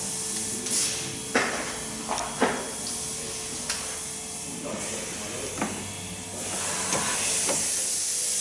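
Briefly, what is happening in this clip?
Workshop disassembly noise in a van's engine bay: tool clicks and knocks, broken by about six short loud hissing bursts.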